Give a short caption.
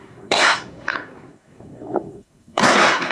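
Raccoon Fireworks 6-inch Tiger Force shells firing.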